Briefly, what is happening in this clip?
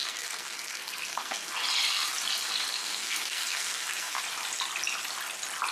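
Fish pieces deep-frying in hot oil.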